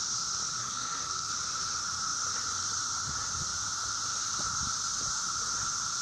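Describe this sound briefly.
Dense chorus of male periodical cicadas (17-year brood) calling: a continuous, high-pitched squeal, their mating call.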